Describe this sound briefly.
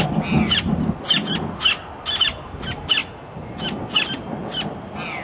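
Campo flickers calling.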